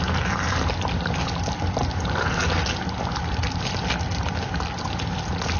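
Thick tofu sauce bubbling and sloshing in a clay pot as a wooden spoon stirs through it, with many small pops and wet clicks over a low steady hum. There is a sharper tap near the end.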